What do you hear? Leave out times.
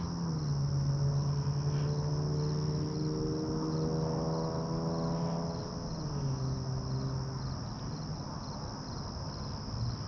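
Steady, high insect chorus.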